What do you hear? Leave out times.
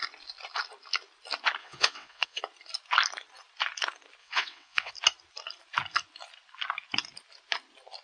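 Close-miked chewing of a seaweed-and-sesame rice ball. A few faint sounds.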